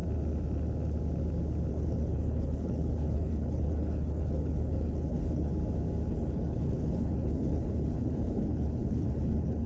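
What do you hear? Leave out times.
Cabin noise of a Boeing 737-700 climbing out after takeoff, heard from a window seat beside the CFM56-7B turbofan engine: a steady low rumble with a faint steady whine above it.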